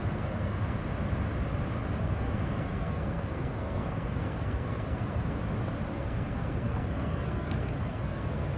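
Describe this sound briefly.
Steady low rumble of the large cruise ship Mein Schiff 1 sailing past, mixed with wind on the microphone.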